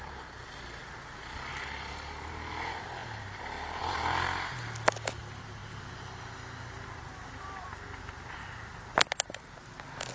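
Off-road motorcycle engine running as a steady low drone, swelling slightly about halfway through. A few sharp clicks come about halfway and again near the end.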